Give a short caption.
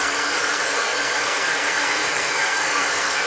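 Handheld craft heat gun blowing steadily as it dries wet chalk paste.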